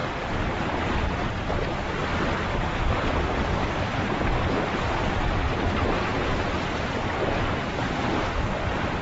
Soundscapes > Nature
Ambient recording in a lake shore. Medium wind. Some seagulls and dogs might be heard.